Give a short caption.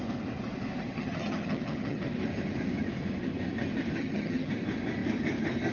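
Mixed freight train of boxcars, tank cars and flatcars rolling steadily past, a continuous rumble of steel wheels on the rails.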